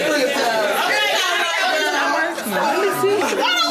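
Several people talking over one another at once: steady, overlapping chatter in a crowded room.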